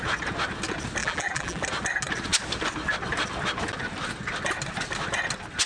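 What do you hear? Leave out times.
Lauson-Lawton antique stationary gas engine running, with a steady clatter of many sharp clicks and knocks.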